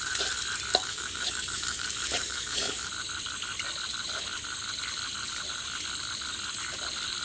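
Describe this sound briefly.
Night-time chorus of frogs and insects.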